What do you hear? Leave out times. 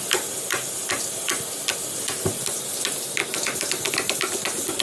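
Slime being squeezed and poked with fingers, giving sharp wet clicks and pops.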